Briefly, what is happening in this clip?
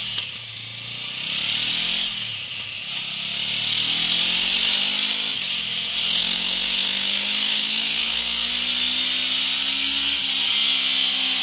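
2016 Honda CB500F's parallel-twin engine revving on a dyno with its rear wheel driving the roller, over a strong high hiss. Through the stock exhaust it revs up and down.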